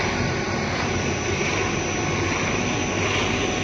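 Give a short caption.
Chocolate-filled puffed-snack processing line running: steady machinery noise with a constant low hum and a faint, regular pulsing beat.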